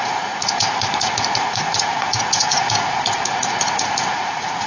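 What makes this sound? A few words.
paintbrush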